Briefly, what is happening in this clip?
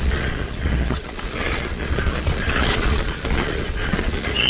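Mountain bike ridden fast down a rough dirt trail, heard from a camera on the bike or rider: a constant clatter of the bike rattling over bumps, mixed with the noise of the tyres on the ground.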